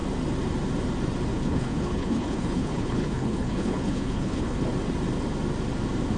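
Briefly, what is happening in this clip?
KC-UA460HSN diesel city bus running steadily, its engine and drivetrain rumbling evenly as heard from inside the cabin.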